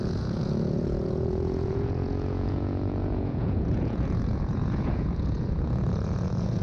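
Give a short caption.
Small mini bike engines running hard under throttle in a pack, heard from on board one of the bikes. The engine note rises and falls through the turns.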